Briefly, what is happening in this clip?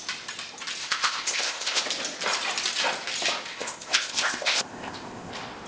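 A small dog moving about on a hardwood floor: quick clicks and scuffles, with its claws clicking on the boards.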